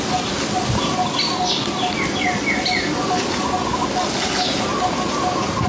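Birds calling: a short note repeated steadily about twice a second, with a few higher chirps and a quick falling series of notes in the first half.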